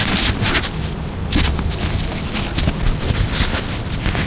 Tying shoelaces: a close-up listen to a very subtle sound when two pieces of string is being tied around each other. You can hear the fumbling of hands swooshing the string around each other and a harder sound of when the knot is being pulled so that it doesn't come loose. Can be used for dramatics and overexaggerating. Recorded with the Zoom H6, Rode NTG.